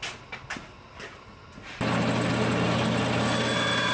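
A few light knocks from a wooden board being handled. Then, about halfway through, a Sears Craftsman 12-inch belt-drive band saw is heard running loud and steady with a low hum. Near the end a higher whine comes in as the blade cuts a wooden trim piece.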